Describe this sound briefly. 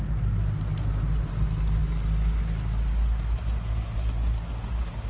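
OO gauge model train running on garden railway track.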